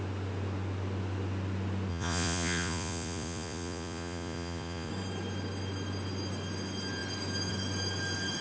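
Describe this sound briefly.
JR Shikoku 8600 series electric express train standing with a steady low hum from its equipment.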